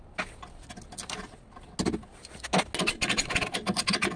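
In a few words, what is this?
screwdriver scraping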